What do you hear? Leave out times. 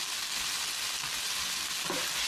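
Diced onion, tomato and garlic sizzling steadily in a frying pan.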